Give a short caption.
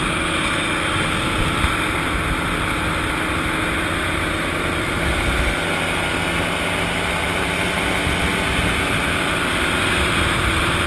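Fresh Breeze XCitor paratrike's engine and propeller running at a steady cruise setting in flight, an even drone with no change in throttle.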